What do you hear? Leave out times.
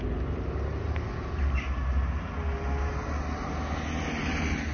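Street traffic: a car passing along a multi-lane road.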